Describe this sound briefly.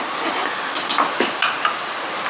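Bluetooth computer mouse buttons clicked in irregular bursts of quick, sharp clicks.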